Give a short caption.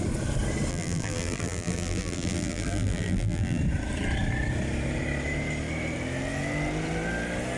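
A motorcycle approaching and passing.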